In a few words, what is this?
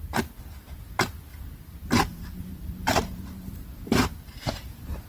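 shovel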